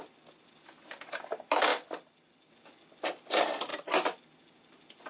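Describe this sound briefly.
Metal hand tools clinking and rattling as they are handled: a string of separate clicks and short clatters.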